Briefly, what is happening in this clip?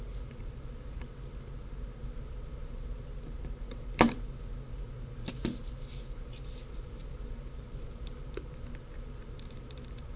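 Small clicks and ticks of hands fitting a wire lead and components into a solderless breadboard.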